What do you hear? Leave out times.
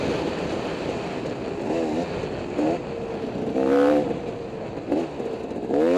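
Dirt bike engine heard from onboard, revving up in repeated bursts of throttle with short lulls between them. Knocks and rattles from the bike on the rough trail run through it.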